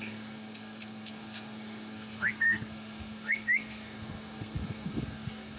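Two short rising whistled chirps about a second apart, each a quick upward slide then a brief higher note, after a few quick high chips, over a steady low hum; a few soft low knocks near the end.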